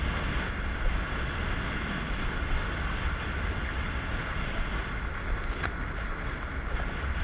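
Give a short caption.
Wind rumbling on an action camera's microphone and water rushing under a kiteboard as it rides across choppy sea.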